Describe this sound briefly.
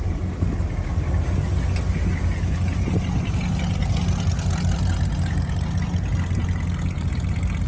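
Car and truck engines idling and running at low speed, a steady low rumble.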